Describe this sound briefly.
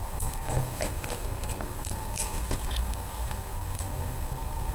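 Small pieces of cardstock being handled and pressed together by hand: sparse light clicks and paper rustles over a steady faint hum.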